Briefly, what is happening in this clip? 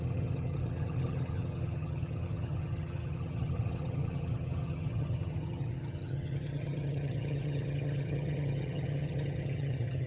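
Cold start of a Toyota MK5 Supra through an Autowerke catted downpipe and Tomei titanium cat-back exhaust.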